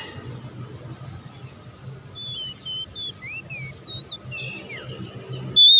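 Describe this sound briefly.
Oriental magpie-robin singing.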